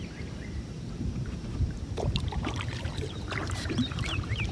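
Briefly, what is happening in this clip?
Kayak paddle dipping and pulling through calm water, with irregular splashes and drips, over a low steady rumble.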